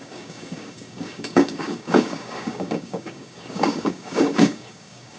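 A few separate knocks and thumps from someone moving about the room, the loudest near the end, over quiet room tone.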